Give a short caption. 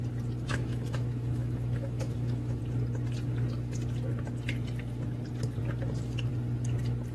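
Spatula stirring a thick mayonnaise dressing with chopped egg and pickles in a stainless steel bowl: faint wet squelching with scattered light ticks and scrapes against the metal. A steady low hum runs underneath.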